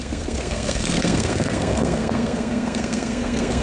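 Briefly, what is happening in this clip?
Mountain bikes passing on a dirt forest trail.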